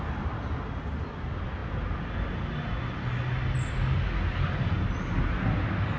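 Street ambience: a steady low rumble of road traffic, with a couple of faint short high chirps.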